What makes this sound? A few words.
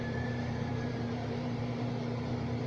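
fan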